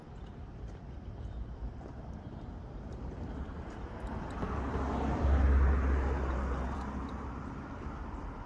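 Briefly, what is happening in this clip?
Road traffic.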